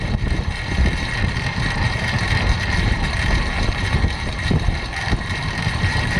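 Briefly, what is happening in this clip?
Wind rushing over a bike-mounted camera's microphone as a track bike rides the wooden velodrome boards at about 26 mph, with a steady hum from the tyres and drivetrain. The sound stays even throughout.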